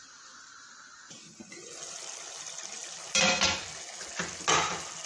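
Rice in oily tomato liquid being stirred with a spoon in an aluminium pot, with several sharp knocks of the spoon against the pot, the loudest about halfway through.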